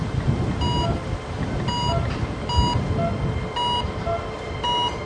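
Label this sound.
patient monitor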